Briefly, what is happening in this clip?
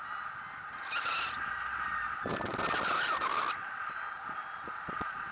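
Airflow buffeting the camera's microphone in paraglider flight, gusting in and out several times, over a steady high tone.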